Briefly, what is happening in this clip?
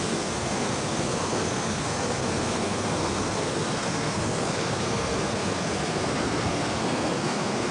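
Wide waterfall and rapids pouring over rock: a loud, steady rush of water.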